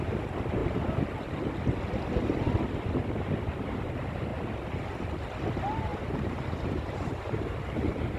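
Small waves breaking and washing up a sandy shore, a steady rushing surf, with wind buffeting the microphone.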